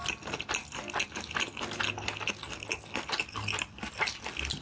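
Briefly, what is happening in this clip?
Close-miked eating sounds: a person chewing, with dense, irregular crisp crunching clicks.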